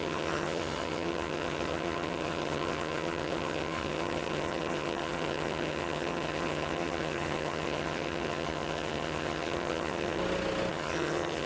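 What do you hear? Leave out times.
Diesel engine of a 1995 JCB backhoe loader idling steadily, with a few small shifts in engine pitch and some brief knocks.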